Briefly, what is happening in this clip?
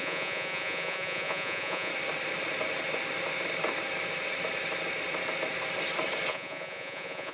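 Metal lathe running steadily with a whine from its gearing while a 7/64-inch twist drill in the tailstock chuck bores through the spinning valve-guide stock.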